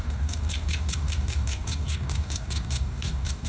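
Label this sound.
mesh strainer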